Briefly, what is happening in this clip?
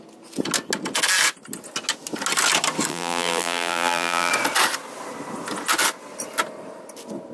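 Cordless drill running in short bursts to drive out fasteners.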